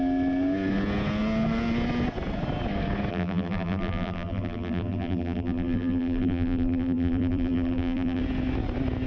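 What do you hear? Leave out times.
MX 100 dirt bike's small two-stroke engine running hard under way.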